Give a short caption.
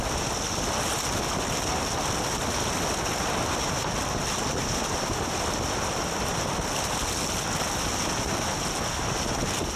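Steady wind buffeting the microphone and water rushing past the hulls of a Taipan sports catamaran sailing at around 9 knots.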